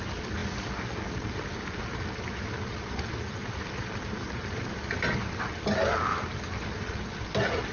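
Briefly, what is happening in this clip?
A pan of pork and liver stew with carrots sizzling steadily on the stove.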